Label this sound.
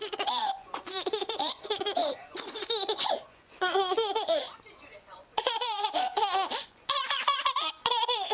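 toddler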